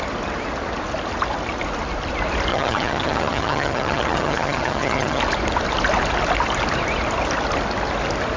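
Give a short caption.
Meramec River water trickling and babbling steadily over shallow gravel.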